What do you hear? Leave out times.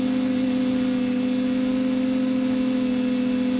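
Electric motors and propellers of a TBS Discovery Pro quadcopter whining steadily, heard close up from its onboard camera.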